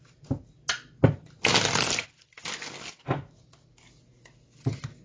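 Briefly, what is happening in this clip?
Tarot cards being shuffled by hand in several short bursts, with light taps and clicks of the deck in between.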